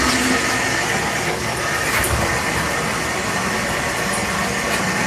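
Water running steadily from a kitchen tap as something is rinsed out under it.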